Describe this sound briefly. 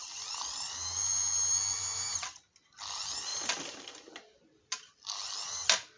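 Electric sewing machine motor running in spurts as the foot pedal is pressed and released.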